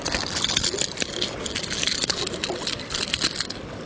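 Seawater washing and fizzing among jetty rocks, dotted with short clicks and taps; the hiss drops away near the end.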